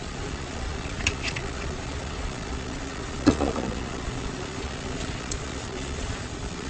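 Steady low hum of a kitchen fan over a pan of steaming stir-fry. There are a few light clicks about a second in, and one sharp knock about three and a half seconds in.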